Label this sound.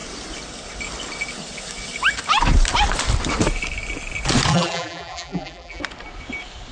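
dog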